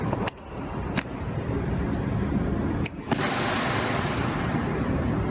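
Marching boots striking a polished stone floor: a few sharp, echoing clacks spaced apart, over the steady noise of a crowd in a large hall.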